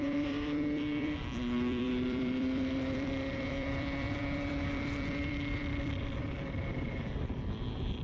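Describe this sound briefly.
Yamaha RX-King 135 cc two-stroke single-cylinder motorcycle engine under way. Its note climbs in pitch as it accelerates and steps down at each gear change, several times over.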